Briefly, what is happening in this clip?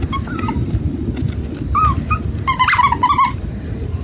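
Havanese puppies yipping and whimpering in short, high-pitched squeals as they play.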